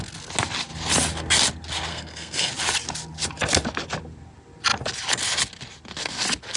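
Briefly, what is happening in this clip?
Paper rustling and crinkling as hands flip and shuffle through a stack of small paper pieces and old printed paper cuttings. The rustles come in quick, irregular bursts, with a few louder flicks of paper.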